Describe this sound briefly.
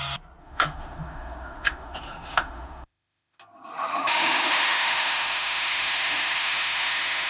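Sandpaper rubbing on a new wooden cleaver handle, in several short edited clips: a steady scratching stretch.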